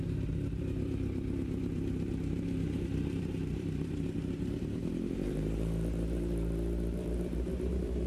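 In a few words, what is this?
motorcycle engine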